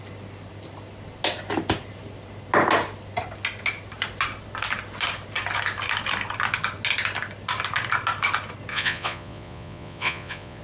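A spoon clicking and scraping against a small glass bowl as sugar is stirred into a thick yogurt-and-banana mixture. A few separate clicks come first, then a quick, irregular run of clicks for several seconds, with a few more near the end.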